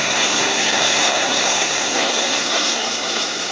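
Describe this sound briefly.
Rolls-Royce RB211 turbofans of a Boeing 757 freighter on landing approach passing by: a loud, husky high-pitched whine that slides down in pitch over a hissing "shaa" rush, with little metallic edge.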